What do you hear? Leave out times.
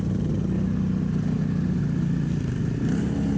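ATV engine heard from on board while riding a rough trail, its pitch rising and falling with the throttle, with rattles and scrapes from the machine over bumps.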